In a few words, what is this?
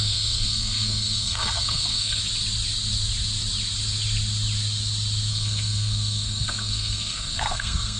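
kayak water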